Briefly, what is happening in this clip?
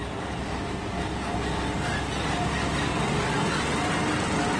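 Heavy diesel trucks driving past close by: a concrete mixer truck and a dump truck, their engines running with tyre and road noise.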